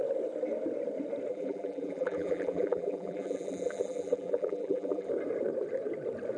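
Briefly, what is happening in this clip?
Underwater sound on a scuba dive: a steady muffled rush.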